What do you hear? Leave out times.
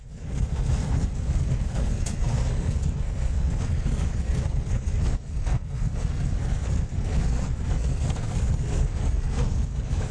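Engine and road noise heard from inside a vehicle driving along a rough dirt road: a loud, steady low rumble with a few brief dips.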